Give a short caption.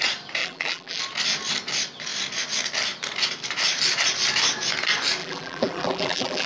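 A small tool scraping round the inside of a freshwater mussel shell in quick repeated strokes, stirring freshly mixed Rapid Repair powder into a paste for casting pearl seeds.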